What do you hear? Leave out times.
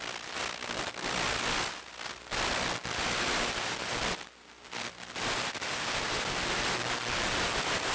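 Radio static from an analog 1.3 GHz FPV video receiver.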